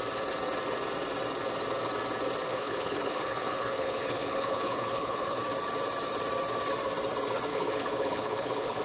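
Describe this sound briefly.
A small electric motor drives the belt-driven cutter spindle of a watchmaker's lathe set up to cut pinion leaves. It runs steadily with a whine that wavers slightly in pitch.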